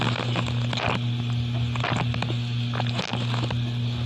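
Scattered short crunches and mouth clicks of someone chewing puffed rice cake (ampaw) right at the microphone, in small clusters, over a steady low hum that stops shortly before the end.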